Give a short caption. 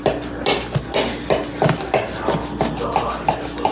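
Chef's knife chopping through a slab of powdered strawberry marshmallow.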